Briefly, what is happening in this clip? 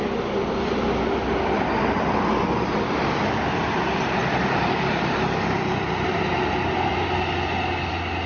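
Highway traffic: heavy trucks, buses and motorcycles passing close by with their engines running.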